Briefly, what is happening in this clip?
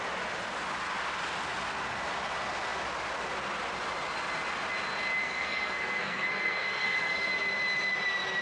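Jet engine noise of landing widebody freighters. First a Boeing 777-200F, its engine tones slowly dropping in pitch.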